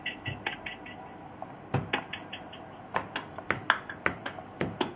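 Light clicks and taps from handling a mobile phone on a wooden desk: a quick run of small high ticks in the first second, then sharper single clicks about every half second.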